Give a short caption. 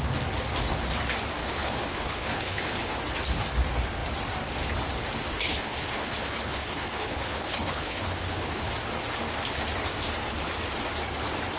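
Steady rain falling on corrugated metal roofing and a wet concrete yard, with scattered sharper drop splashes in the even hiss.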